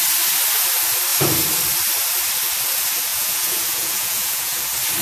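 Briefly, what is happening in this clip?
Whole crabs sizzling in hot oil and spice paste in a wok.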